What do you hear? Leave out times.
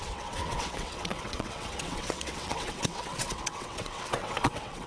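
Mountain bike rolling down a dirt forest singletrack: tyres on dirt and roots.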